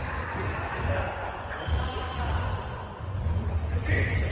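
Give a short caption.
A basketball bouncing repeatedly on a wooden gym floor during play, with players' voices calling out over it.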